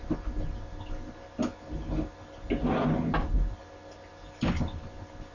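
Kitchen cupboards and drawers being opened, shut and rummaged through in a search: scattered knocks and clatters, a longer rattling clatter about three seconds in, and a sharp knock a little before the end.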